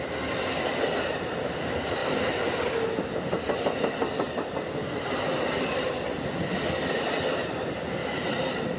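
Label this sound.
passenger train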